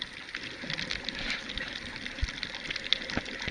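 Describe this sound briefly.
Underwater ambience heard through a camera below the surface: a steady hiss with dense, faint crackling and clicking.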